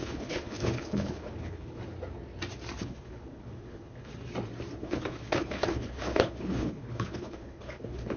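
Cardboard box and paper packing being handled: irregular light taps, knocks and rustles, some louder near the end.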